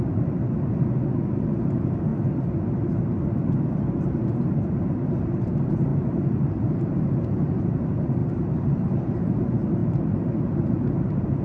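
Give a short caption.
Steady cabin noise of a Boeing 737 MAX 8 at cruise, from an economy seat: airflow over the fuselage and the drone of the CFM LEAP-1B engines, mostly low in pitch and unchanging.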